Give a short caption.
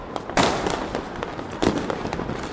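Fireworks and firecrackers going off all around: a run of sharp bangs and crackles over a steady haze of distant bursts.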